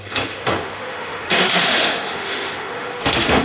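An oven door clicking open, a metal baking tray sliding in with a scrape, then the door shutting with two clunks near the end.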